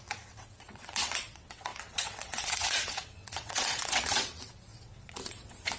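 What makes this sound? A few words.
blister pack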